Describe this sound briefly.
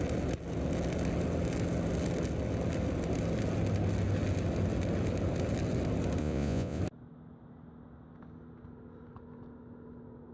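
Stick-welding arc from a 7018 electrode crackling steadily as a straight stringer bead is run.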